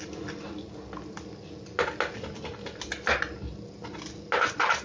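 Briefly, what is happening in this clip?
Knife and fish being handled on a plastic cutting board while the fins are trimmed off a greenling: a few short knocks and scrapes.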